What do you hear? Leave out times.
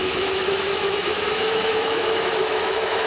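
A train moving at a railway station, with a steady droning tone throughout.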